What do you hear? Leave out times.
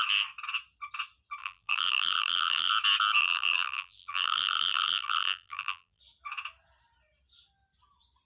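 Khiat i-mo frogs calling.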